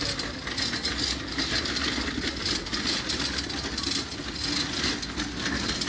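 A motor vehicle's engine running steadily at idle, a continuous low hum, with frequent short rustles and knocks on top.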